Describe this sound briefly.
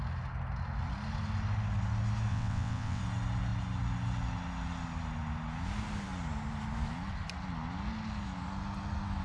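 An engine running steadily.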